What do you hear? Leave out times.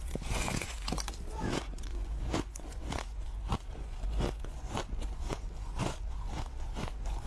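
Chunk of fluffy freezer frost being bitten and chewed close to the microphone.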